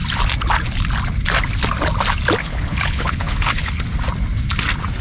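Footsteps on an overgrown path with grass and weeds brushing and crackling against legs and gear, as a series of irregular light crackles and clicks.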